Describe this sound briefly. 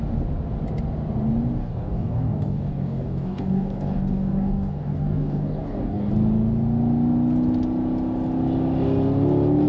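Corvette C7's 6.2-litre V8, heard from inside the cabin, pulling hard with pitch rising through the revs and shifting up through its eight-speed automatic.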